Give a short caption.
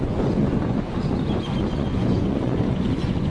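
Wind buffeting the microphone: a loud, steady low rumble.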